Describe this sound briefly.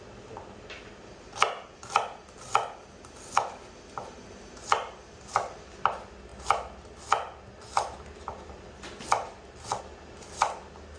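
Kitchen knife slicing shallots and lemongrass on a wooden cutting board.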